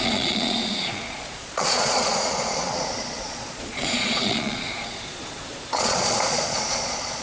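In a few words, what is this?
snoring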